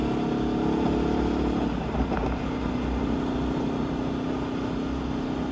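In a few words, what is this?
motorcycle engine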